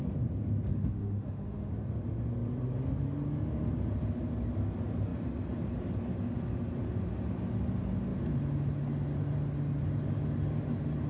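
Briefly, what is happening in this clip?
Car engine heard from inside the cabin while driving.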